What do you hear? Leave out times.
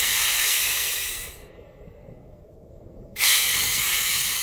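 Two long hisses.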